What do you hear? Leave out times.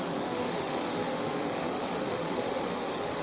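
Heavy road-paving machinery running.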